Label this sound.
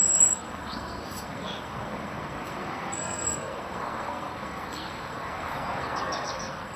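blackbird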